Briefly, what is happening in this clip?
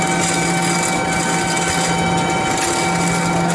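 Manual chain hoist being hauled by its hand chain, the chain rattling and clattering through the block, over a steady machine hum with a low hum that keeps breaking off and coming back.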